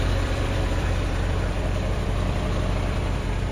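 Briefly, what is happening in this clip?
Mercedes-Benz Atego 1530 truck's six-cylinder diesel engine idling steadily.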